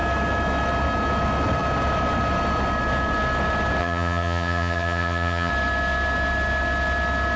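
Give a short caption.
Helicopter running steadily and loudly: a constant low drone with several steady high whining tones over it.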